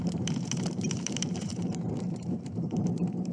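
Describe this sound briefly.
Car driving on an unsealed gravel road, heard from inside the cabin: a steady low rumble of tyres and engine under a dense, constant crackle.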